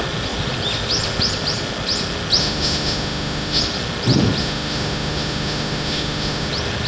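A bird calling a long run of short, high, downward-slurred chirps, about three a second, over a steady hiss. A dull low thump sounds about halfway through.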